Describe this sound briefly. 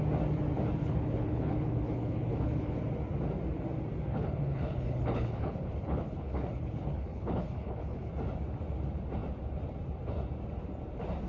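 Inside a KiHa 75 diesel railcar on the move. The diesel engine drones steadily.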